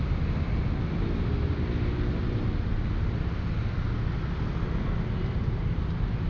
Sec., Beitou Rd., Beitou Dist. - Along the track below the walk
Along the track below the walk, traffic sound